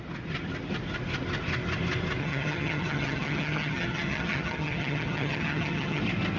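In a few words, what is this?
diesel locomotive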